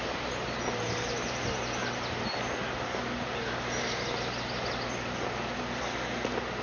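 Park ambience: a small songbird sings two short runs of high, quickly repeated chirps over a steady outdoor background hum, with one sharp click near the end.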